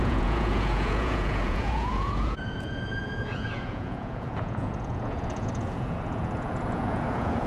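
A bus passing close with a low engine and tyre rumble, then an approaching ambulance's siren wailing. The siren tone rises about one and a half seconds in, holds steady for a couple of seconds, and rises again near the end.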